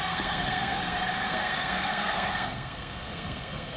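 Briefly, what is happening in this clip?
Steam tank locomotive No. 9351 standing and venting steam.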